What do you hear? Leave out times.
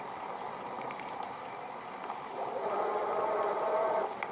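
Electric bicycle on the move.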